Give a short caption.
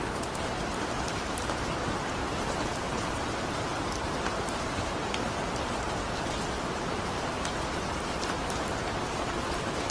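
Steady rain falling: an even hiss with many small scattered ticks of drops.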